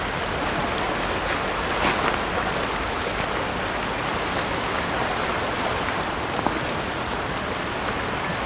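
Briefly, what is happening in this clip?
Small sea waves washing and lapping against shore rocks.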